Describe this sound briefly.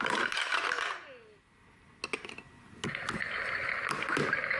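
Plastic buttons on a VTech Sit-to-Stand Ultimate Alphabet Train's toy phone panel clicking again and again as they are pressed, with two short stretches of voice-like sound in between.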